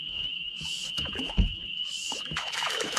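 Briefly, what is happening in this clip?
Knocks and water noise around a small boat while a brook trout is played on a fly rod.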